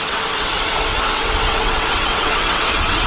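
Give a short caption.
A South Western Railway electric multiple unit arriving and slowing into the station: the rumble of wheels on the rails.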